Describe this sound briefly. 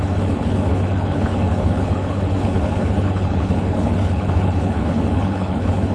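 A Samsung front-loading washing machine and a Hoover Vision Tech tumble dryer running side by side, making a steady low mechanical hum as their drums turn.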